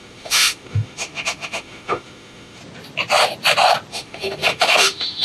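Sakura Pigma Micron fine-liner pen scratching faintly on watercolour paper in short strokes: one about half a second in, then a run of quick strokes in the second half as details are inked in.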